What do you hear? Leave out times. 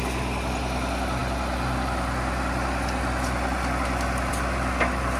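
Diesel engine of a converted log skidder used as a boat-launch tractor, idling steadily.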